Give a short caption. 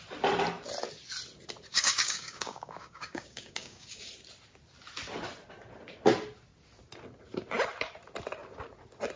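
Close handling sounds of slime play.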